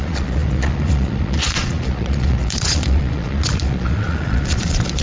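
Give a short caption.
A wax-paper card-pack wrapper being torn open and peeled back by hand, giving a series of sharp, irregular crackles.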